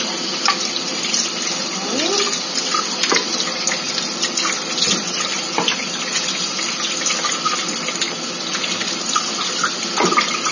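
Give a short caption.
Kitchen tap running into a sink while raw chicken thighs are rinsed under the stream, with a few light knocks now and then.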